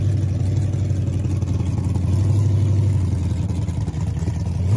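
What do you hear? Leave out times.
Monster ride truck's engine running under way, steady with a deep hum.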